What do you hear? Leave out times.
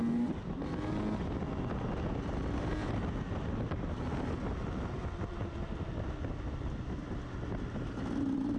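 Enduro motorcycle engines revving and accelerating.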